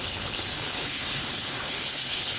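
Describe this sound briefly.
Handheld angle grinder with a cut-off disc cutting into a motorcycle's rear frame tube, a steady harsh grinding under load.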